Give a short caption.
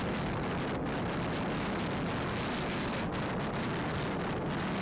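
Loud, steady wind noise buffeting the microphone of a bicycle-mounted camera at about 40 km/h, mixed with tyre hiss on a wet road surface.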